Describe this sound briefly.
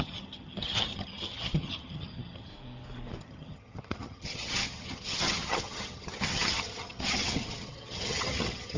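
Clear plastic packing bag around a new printer crinkling and rustling as it is handled and pulled inside its cardboard box. The rustles are irregular.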